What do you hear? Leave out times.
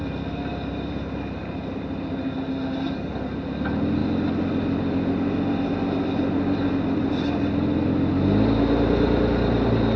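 1997 Lexus LX450's inline-six engine pulling at crawling speed up a steep dirt bank.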